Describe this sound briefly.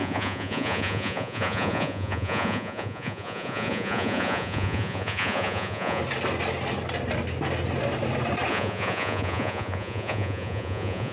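JCB backhoe loader's diesel engine running steadily while its bucket breaks down a brick wall, with repeated knocks and crashes of falling brick and masonry.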